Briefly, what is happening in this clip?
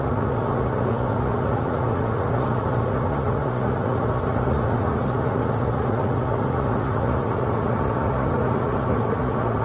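Ferret and kitten play-fighting on a shaggy rug: faint, high, chirp-like sounds come in scattered clusters over a steady low hum.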